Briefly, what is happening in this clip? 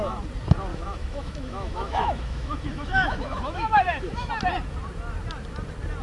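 Footballers shouting and calling to one another across an open pitch during play, short scattered calls throughout.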